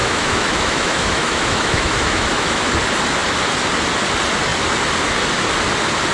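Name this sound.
rain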